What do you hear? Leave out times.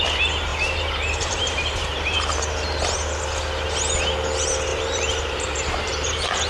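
Small birds chirping and twittering over a steady outdoor background, with a walker's footsteps as light scattered knocks.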